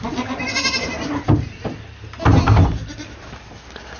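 A newborn Nigerian dwarf goat kid bleats once, a high wavering call, about a second in. A louder dull thump follows about halfway through.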